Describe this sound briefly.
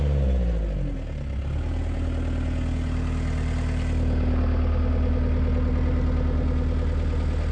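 New Holland LS160 skid steer's diesel engine running.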